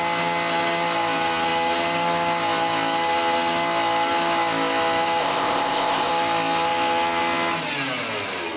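Handheld electric power drill running at a steady pitch, held against the rock wall. Near the end it winds down with a falling pitch as it is switched off.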